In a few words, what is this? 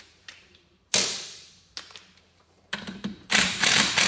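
power tool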